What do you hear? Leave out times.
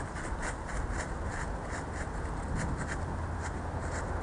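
Dry leaf litter rustling and crackling in short, irregular scratches as a dog noses and paws through it, with a steady low rumble underneath.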